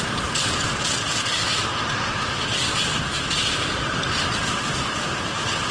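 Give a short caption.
Skis scraping and hissing over firm, tracked-up piste snow.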